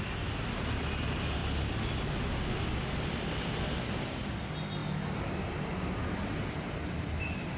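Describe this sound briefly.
Road traffic: a steady wash of cars and motorcycles passing on a multi-lane road, with a low rumble.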